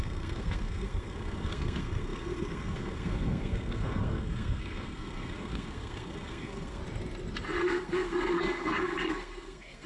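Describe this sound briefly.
Wind rushing over a GoPro microphone and bicycle tyres rolling on a paved path while riding.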